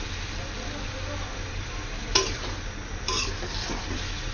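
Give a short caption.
Mutton and masala sizzling in a metal kadai as spice-mixed water is poured in.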